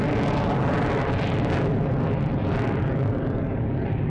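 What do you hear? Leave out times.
F-16 fighter's jet engine on afterburner, a loud steady rumble as the jet climbs away.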